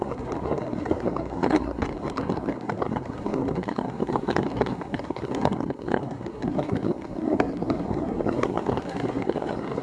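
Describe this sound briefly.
Riding noise from a bicycle-mounted camera in city traffic: steady road rumble and wind on the microphone, with frequent sharp clicks and rattles throughout.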